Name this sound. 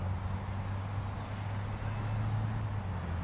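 engine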